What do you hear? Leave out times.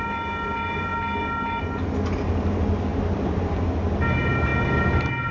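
Train horns sounding chords of several steady tones over the low rumble of a passing passenger train.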